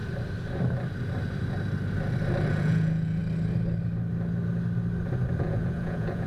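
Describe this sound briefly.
Subaru Impreza WRX STI's turbocharged flat-four engine heard through an A.R.T. titanium aftermarket exhaust while driving.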